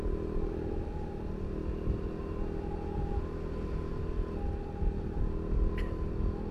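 Motorcycle engine and wind rumble while riding, with a fainter two-tone hi-lo emergency siren switching between a higher and a lower pitch about once a second. A single short sharp click comes about six seconds in.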